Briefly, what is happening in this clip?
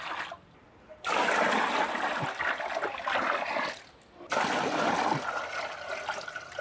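Water poured from a plastic can into a fish tank, splashing onto the water's surface.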